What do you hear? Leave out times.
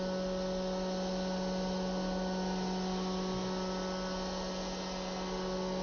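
Hiss of compressed air from an automotive paint spray gun, over a steady hum of running machinery.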